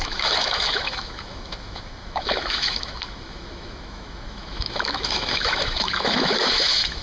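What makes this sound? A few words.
fish splashing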